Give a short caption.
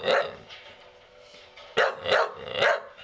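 Young bull terrier barking.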